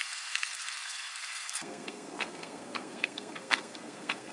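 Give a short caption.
Dry shells of grilled mosa shrimp crackling and snapping as they are peeled by hand, a dense run of small clicks.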